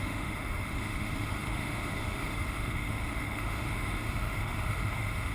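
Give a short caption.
Dual-sport motorcycle engine running at riding speed, with wind rushing over the microphone.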